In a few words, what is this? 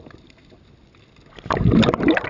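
water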